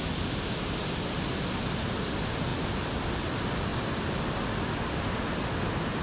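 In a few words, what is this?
waterfall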